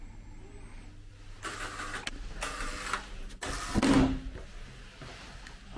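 Hotel room door being unlocked with a key card and opened: a faint high tone soon after the start, rustling and handling of the door, then a loud latch clunk about three and a half seconds in and a smaller knock near the end.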